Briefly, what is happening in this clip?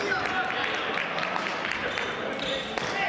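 Badminton rackets striking a shuttlecock again and again in a rally, sharp hits ringing in a large wooden-floored gym hall.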